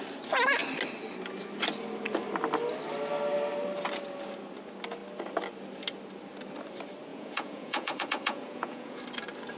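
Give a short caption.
Small metal tools and screwdriver bits clicking and rattling on a workbench.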